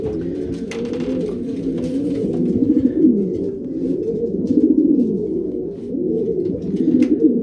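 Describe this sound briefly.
Many racing pigeons cooing at once: low, overlapping courtship coos from paired birds in their nest boxes, with a few faint clicks among them.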